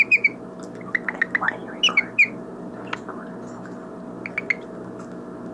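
Cockatiel giving short, quick chirps in little clusters, a few louder ones about one and a half seconds in, then falling quiet for the last second, over a faint steady hum.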